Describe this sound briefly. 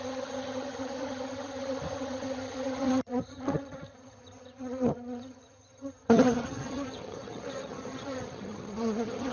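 A swarm of honeybees buzzing in flight around hive entrances: a steady, even hum that swells and drops between shots. A few brief sharp knocks break through it.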